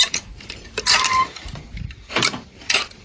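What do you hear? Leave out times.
Plastic clothes hangers sliding and clacking along a metal clothes rail as garments are pushed aside one after another: a string of sharp, irregular clicks and short scrapes.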